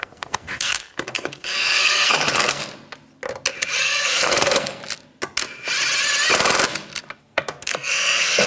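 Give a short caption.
Metabo cordless impact wrench running wheel lug bolts in snug.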